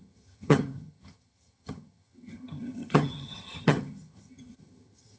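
Hand kneading soft, still slightly sticky saffron-bun yeast dough in a glass bowl: a few sharp slaps and thumps, about four strong ones with smaller sounds between.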